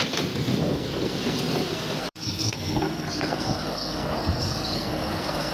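Wind on the microphone over engine noise, broken by a sudden cut about two seconds in; after it a Mahindra backhoe loader's diesel engine runs steadily while its rear bucket works in a rocky, water-filled stream bed.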